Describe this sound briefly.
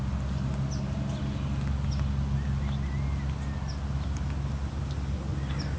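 Outdoor ambience.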